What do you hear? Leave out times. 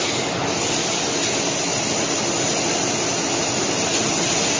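Semi-automatic extrusion blow molding machine running.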